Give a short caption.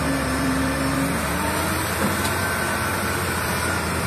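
Heavy diesel engines of a Caterpillar 320 tracked excavator and a hook-lift truck running steadily.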